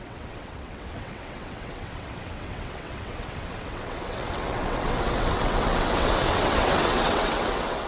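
Outdoor rushing noise that swells about halfway through and fades away near the end.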